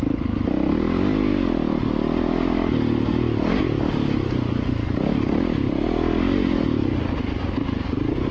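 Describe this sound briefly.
Dirt bike engine being ridden on a trail, its revs rising and falling continually, with some rattling from the bike.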